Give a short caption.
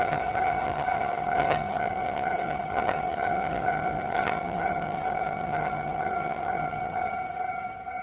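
JR West 227 series electric train running past.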